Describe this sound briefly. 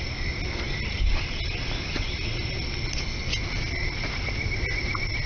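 Steady chorus of insects, a continuous high trill at two pitches, over a low rumble.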